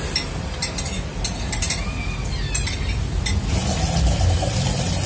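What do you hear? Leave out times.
Scattered small metal clicks and clinks as a bicycle crank bolt is handled and fitted by hand into the crank arm, over a low steady background rumble.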